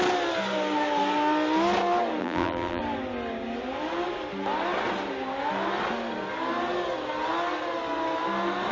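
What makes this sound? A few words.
car engine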